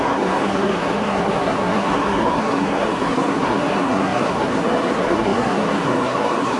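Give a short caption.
Hydraulic aft mooring winch running: a steady rushing noise with a faint steady whine. It is driven through a temporary pipe connection from the cargo-hold hydraulic pump because the winch's own hydraulic pump has failed.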